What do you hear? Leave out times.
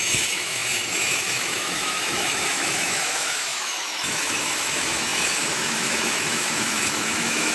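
Handheld electric wall-cutting tool running as it grinds a groove into a brick wall.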